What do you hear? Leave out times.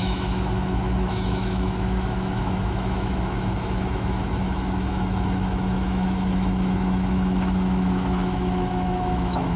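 Heavy diesel engine of earthmoving machinery running under changing load, its deep note stepping up and down in pitch.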